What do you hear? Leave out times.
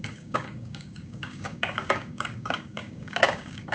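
Small plastic spoon stirring plaster of Paris and water in a plastic tray.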